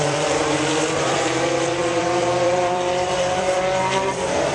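Race car engines running hard around a dirt oval, their pitch climbing slowly and then dropping away about three and a half seconds in.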